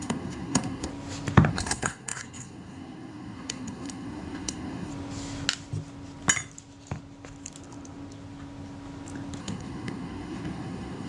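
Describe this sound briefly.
Scattered small metallic clicks and clinks from a jeweller's screwdriver working the screws of a Synchro-Compur camera shutter's retard gear train, with tiny parts and tools being handled and set down. A faint steady hum runs underneath.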